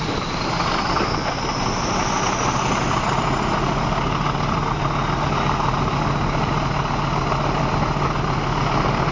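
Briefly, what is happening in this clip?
Class 40 diesel locomotive's English Electric 16SVT engine working hard under full power, heard from a carriage window behind it.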